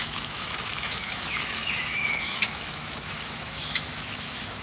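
Rainforest ambience: a steady crackling, pattering rustle, with a bird calling twice near the middle, each call a quick downward slide into a held whistle, and a couple of sharp clicks.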